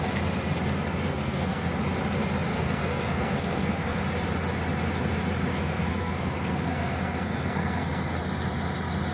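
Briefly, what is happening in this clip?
Combine harvester running steadily as it cuts and threshes paddy, a steady low engine drone.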